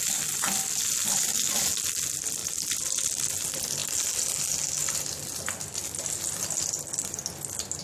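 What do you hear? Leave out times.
Dried red chillies and curry leaves sizzling in hot oil in a small frying pan, a loud, steady crackling hiss while the garnish is tempered.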